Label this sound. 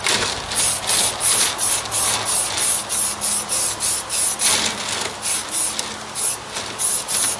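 spray paint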